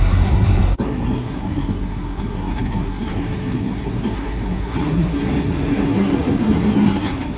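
1975 Chevrolet C20 pickup's engine idling under the open hood, then, after a cut about half a second in, running as the truck drives off, heard from inside the cab and getting a little louder midway as it pulls along.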